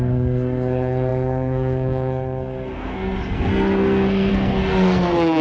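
Piston-engine propeller aircraft flying past with a steady engine drone. Its tone shifts about halfway through, and near the end the pitch falls as it passes by.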